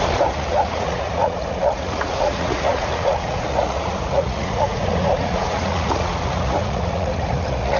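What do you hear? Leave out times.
Small waves lapping and splashing at the shore, over a steady low hum of a boat motor running out on the water.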